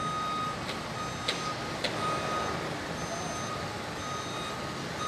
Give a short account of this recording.
hammering, drilling, beeps. Sony MS mic